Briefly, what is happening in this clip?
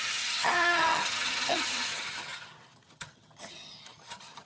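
A toy power tool's small motor whirring steadily.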